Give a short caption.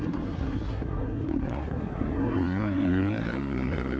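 Dirt bike engine revving up and dropping off again and again as it is ridden around a motocross track, heard from a helmet-mounted camera.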